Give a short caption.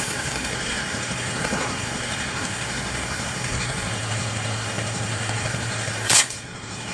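Steady outdoor background hum.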